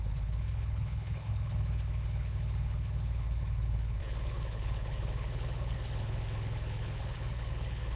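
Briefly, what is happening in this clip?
DeLorean DMC-12's PRV V6 engine idling steadily, heard from under the car, with a slight blow from the exhaust that the owner takes for a small exhaust leak.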